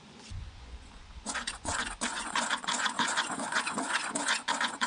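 Small wire whisk stirring dry ground spices in an enamelled bowl: rapid, continuous scratching and rattling of the wires against the bowl, starting about one and a half seconds in.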